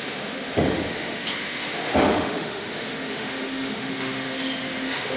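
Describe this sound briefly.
Heavy metal knocks from a spanner and tools working on a steel hammer-mill pulverizer, three in all.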